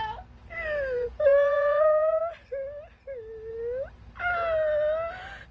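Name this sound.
person crying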